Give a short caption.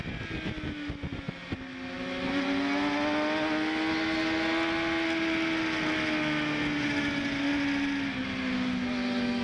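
Kawasaki ZX-6R 600 sport bike's inline-four engine through a slip-on exhaust, heard from onboard at track speed. The revs climb and fall repeatedly through the corners, with brief dips at gear changes. Wind rushes over the bike throughout.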